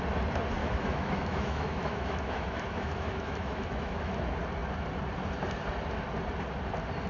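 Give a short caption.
Freight train of tank cars and boxcars rolling past on the track, a steady low rumble with no break.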